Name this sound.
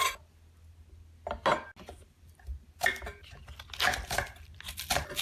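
knife chopping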